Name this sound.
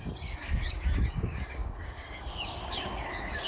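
bird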